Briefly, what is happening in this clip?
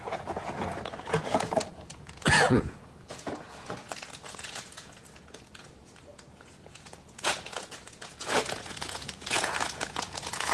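A cardboard trading-card box being opened and the foil wrapper of a card pack torn open.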